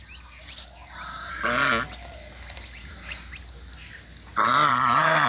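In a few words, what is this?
goose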